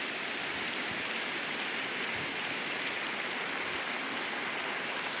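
Large audience applauding steadily in a hall. The clapping swells up right at the start, then holds at an even level.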